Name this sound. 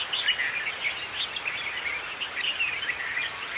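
bird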